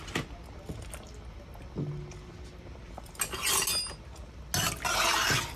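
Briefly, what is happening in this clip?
A few faint soft taps as chopped tomato pieces drop into the pot.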